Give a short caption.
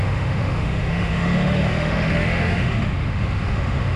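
Road vehicle on a mountain-pass descent: a steady, loud rush of wind and road noise.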